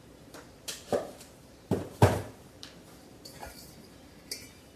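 A few light knocks and clinks of kitchen items being handled, spaced out over several seconds, the loudest a little over two seconds in.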